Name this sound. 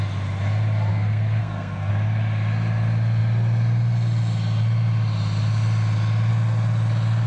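truck engine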